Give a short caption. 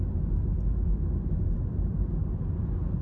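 Steady low rumble of a moving road vehicle: engine and tyre noise at an even speed.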